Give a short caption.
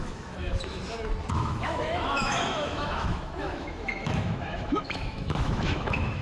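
Volleyball rally in a gym.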